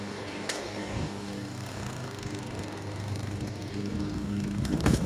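An engine running steadily: a low hum whose pitch stays level. A few short knocks come about four and a half seconds in.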